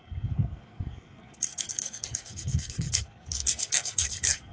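A nail file scraping across the edge of a glued-on plastic nail tip in quick back-and-forth strokes as the tip is shaped. The strokes are sparse and soft at first and pick up to about four a second after a second and a half.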